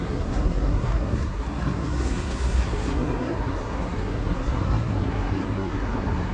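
Steady low outdoor rumble, uneven and strongest in the bass, with a few faint ticks scattered through it.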